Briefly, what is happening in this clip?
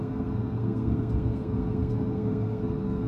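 Jet airliner engines and cabin noise heard from inside the cabin while taxiing: a steady, unchanging hum with a constant whine above it.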